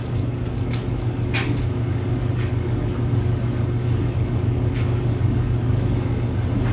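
Steady low hum with a few light, irregular clicks and taps, the strongest about one and a half seconds in.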